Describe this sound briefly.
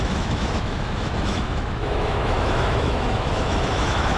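Steady rumble of engine and tyre noise from a car driving along a road.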